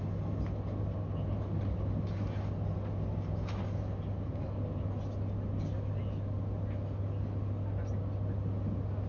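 Steady low hum and running rumble inside a moving electric commuter train, with occasional faint clicks from the track.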